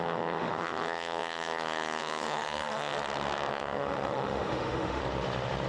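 Several vintage single-engine propeller planes flying over in formation, their piston engines and propellers making a steady, loud drone.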